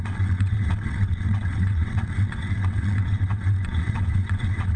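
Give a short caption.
Steady muffled rumble of wind and tyre noise from a moving bicycle, picked up by a camera mounted low on the frame.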